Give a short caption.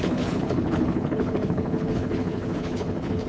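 Steady low drone of a military transport aircraft's engines heard inside the cabin, with a few faint rattles.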